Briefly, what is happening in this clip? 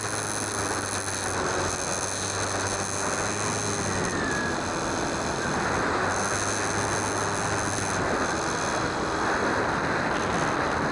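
Onboard audio from a Skywalker 1900 FPV plane in flight: a steady rush of wind over the microphone.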